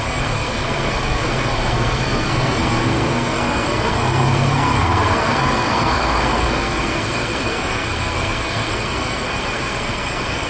N Tejon St, Colorado Springs, CO, USA - Outdoor Patio of Wooglins Deli
Recorded in the patio area of Wooglin's Deli on a slightly windy day. The mechanical buzz of appliances, a car starting, and light traffic can be heard.